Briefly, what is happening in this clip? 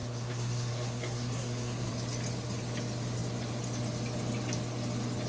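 Aquarium equipment running: a steady low hum under trickling, bubbling water, with faint scattered clicks.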